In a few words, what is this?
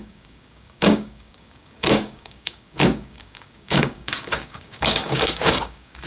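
slime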